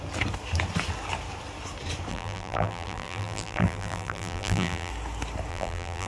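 Wooden spoon stirring thick, sticky puff puff dough in a plastic bowl: soft wet squelches and scrapes with scattered light knocks, and two sharper knocks about a second apart midway through.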